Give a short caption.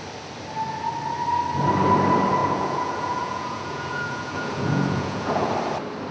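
Concrete block plant machinery running with a steady industrial machine noise.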